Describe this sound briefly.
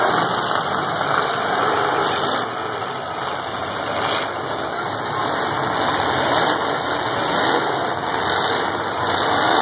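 Engines of many demolition derby cars running together, a steady loud din from the arena.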